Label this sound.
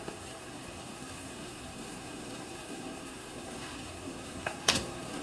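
frying pan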